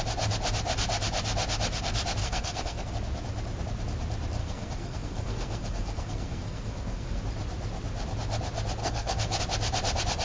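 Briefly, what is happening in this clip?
Coloured pencil rubbing on paper in rapid, faint back-and-forth strokes that come in spells with short pauses, layering wax-based colour into a background that is becoming saturated with pigment and wax.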